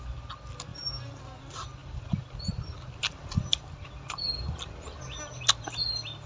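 Close-up chewing of food, with several sharp wet clicks and crunches from the mouth. Small birds chirp in the background, with a quick run of about six repeated high notes near the end.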